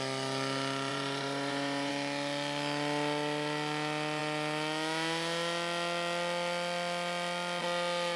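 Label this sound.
fire pump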